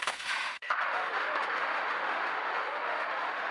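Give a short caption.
Towed artillery guns firing.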